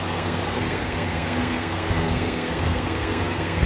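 Steady background hum and hiss of an empty stadium's ambient sound, with no crowd noise.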